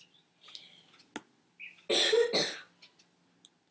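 A person coughing twice in quick succession about two seconds in.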